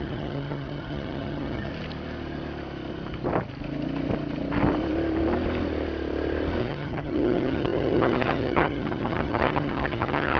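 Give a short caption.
Honda CRF230F dirt bike's air-cooled single-cylinder four-stroke engine running under way, its pitch rising and falling with the throttle.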